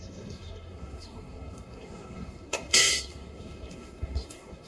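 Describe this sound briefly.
Steel plates, cups and a jug clinking and scraping during a meal.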